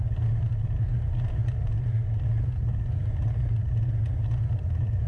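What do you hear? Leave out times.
Wind buffeting the microphone of a handlebar-mounted action camera on a moving road bike, a loud steady low rumble mixed with tyre noise on asphalt.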